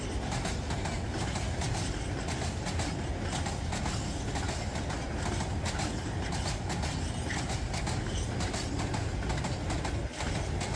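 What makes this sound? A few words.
freight train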